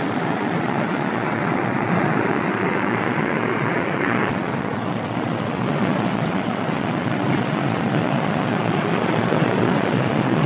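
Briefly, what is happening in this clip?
Mountain stream rushing steadily over rocks in small cascades and white water.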